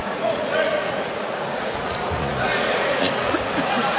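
Kickboxing strikes landing: a handful of sharp thuds of kicks and punches on the body and gloves. Crowd and cornermen are calling out in the background.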